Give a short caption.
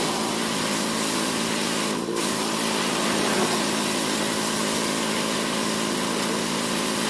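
Pressure washer running steadily while its water jet rinses shampoo foam off a pickup truck's steel cargo bed and rack.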